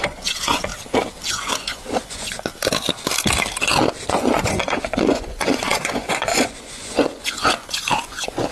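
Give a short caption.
Thin sheets of ice being bitten and chewed, a dense, irregular run of sharp cracks and crunches.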